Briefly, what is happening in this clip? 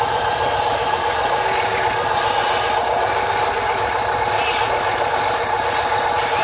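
Radio-controlled excavator running while it digs and swings its bucket: a steady mechanical hum with a constant whine and a low rumble.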